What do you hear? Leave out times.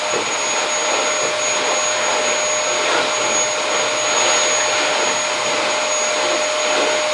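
Dell Precision T5500 workstation's cooling fans whirring steadily while it runs a 3D graphics benchmark, with a thin steady whine over the whir and a few faint clicks.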